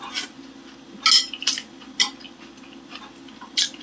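Mouth sounds of eating a boiled egg: about half a dozen short, soft clicks and smacks of chewing, over a faint steady hum.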